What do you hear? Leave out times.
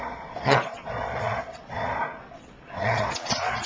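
Two basset hounds, an adult and a puppy, play-fighting: repeated short dog vocalizations over many quick clicks and scrabbles of claws on a hardwood floor.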